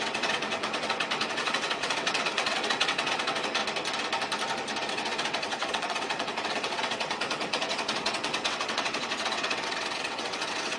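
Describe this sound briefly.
A loaded log truck's engine rumbling low as it manoeuvres.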